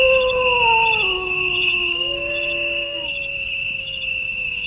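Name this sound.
howl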